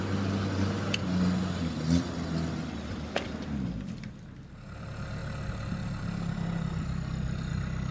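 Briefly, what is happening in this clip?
Sherp ATV's Kubota four-cylinder diesel engine running steadily while the vehicle tows a tree trunk on a rope.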